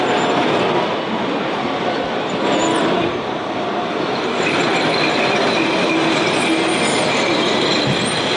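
Radio-controlled wheel loader's motors and hydraulics whining as it pushes its bucket into a soil pile, with short high squeals. A steady hall din runs underneath.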